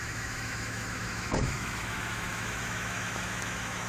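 Toyota Tundra V8 idling steadily, with a single loud door slam about one and a half seconds in.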